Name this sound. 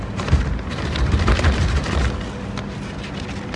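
paper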